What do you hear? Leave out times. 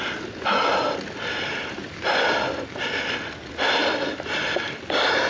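A cyclist breathing hard under heavy effort on a mountain bike climb.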